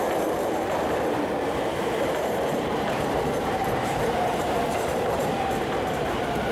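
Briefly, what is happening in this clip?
A JR East E231-500 series Yamanote Line electric train running into the station platform. The motor whine falls steadily in pitch as the train brakes.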